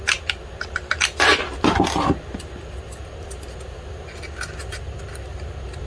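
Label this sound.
hot glue gun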